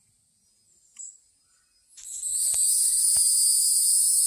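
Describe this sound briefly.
Cicada chorus.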